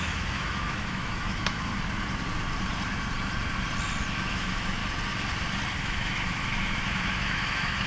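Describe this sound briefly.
Steady outdoor background noise: a low, continuous rumble under an even hiss.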